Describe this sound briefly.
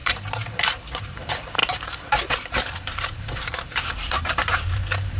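Metal spatula scraping and clanking against an aluminium wok while stir-frying crab, in quick irregular knocks and scrapes.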